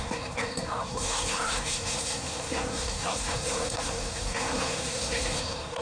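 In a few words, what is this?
speech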